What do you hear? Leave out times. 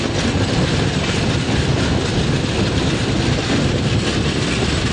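Passenger train coach running at speed, heard from its open doorway: a steady, loud rumble of steel wheels on the rails.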